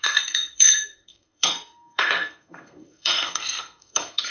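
Glass bowls clinking and a spoon scraping against a glass mixing bowl as canned corn kernels are tipped into beaten egg and stirred. It comes as a series of short, irregular bursts, with a ringing glass clink about a second in.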